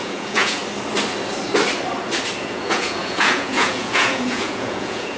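A run of sharp knocks or clacks, unevenly spaced at about two a second.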